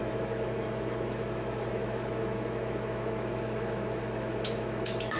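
Steady hum of a bathroom exhaust fan running, with a low drone and a higher whine; a few short clicks near the end.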